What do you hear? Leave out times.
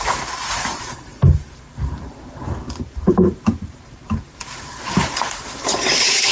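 Handling noise as two rifles are moved and set side by side.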